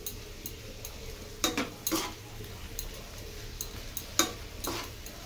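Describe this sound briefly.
Metal spatula stirring chopped tomatoes and grated carrot in a nonstick kadai, with irregular scrapes and clinks against the pan over a faint sizzle of the vegetables frying in oil.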